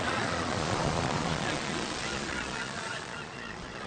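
Wind and sea noise buffeting an outdoor microphone over the low steady hum of the heavy crane's machinery lifting a load, with scattered faint high-pitched calls in the background.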